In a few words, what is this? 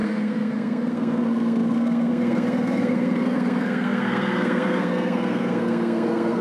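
engine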